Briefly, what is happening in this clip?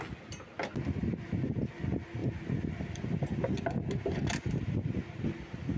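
Irregular plastic knocks, taps and rattles from a car headlight assembly being handled and pressed into place in the front of the car.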